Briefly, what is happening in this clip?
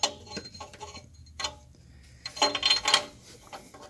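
Scattered light clicks and taps of a gloved hand and tools working at an exhaust oxygen sensor on a catalytic converter.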